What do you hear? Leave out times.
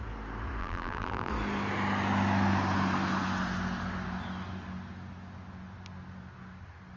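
A car driving past on the road.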